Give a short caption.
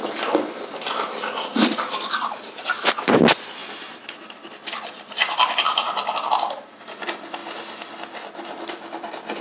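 Scattered handling knocks and clicks.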